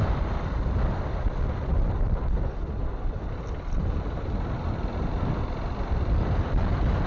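Wind rushing over the built-in microphone of a camera on a moving motorcycle: a loud, steady, low rumble that rises and falls, with the bike's engine and road noise underneath.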